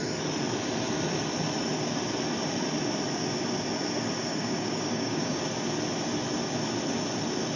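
Propane hand torch burning with a steady hiss, its flame heating copper pieces to red heat for silver brazing.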